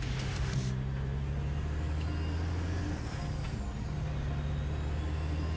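Kenworth bed truck's diesel engine running under way, heard from inside the cab. Its note drops about half a second in and again around three seconds in, then picks back up, as the gears are shifted.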